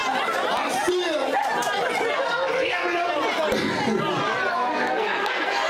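Many voices talking over one another: steady, loud crowd chatter.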